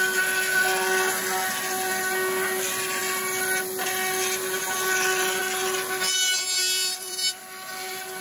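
Table-mounted router spinning a bearing-edge cutter with a steady high whine while a drum shell is turned over it, the bit cutting the shell's inner bearing edge with a rough, wavering cutting noise. The cutting noise stops about seven and a half seconds in, and the router runs on more quietly.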